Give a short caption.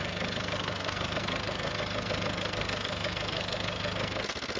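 UTB DT445 tractor's diesel engine running steadily.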